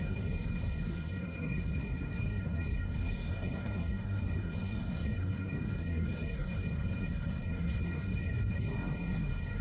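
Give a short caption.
Freight cars, covered hoppers and tank cars, rolling past on the rails: a steady low rumble of steel wheels with occasional clacks. A steady high-pitched ringing tone runs over it.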